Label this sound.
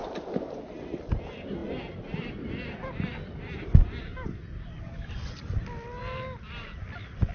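shotgun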